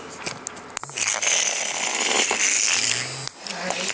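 Small vibration motor of a Hexbug Bobble Bot toy buzzing loudly from about a second in until just before the end, with sharp clicks and knocks from the plastic toys being handled.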